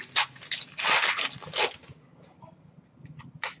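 O-Pee-Chee Platinum hockey cards being flicked and slid through by hand: a quick run of short rustling flicks for about two seconds, then quiet with a single faint click near the end.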